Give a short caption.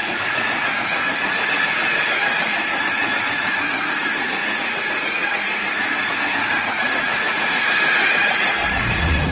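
LEGO 9-volt electric train running on plastic track: a steady hiss with a motor whine on top.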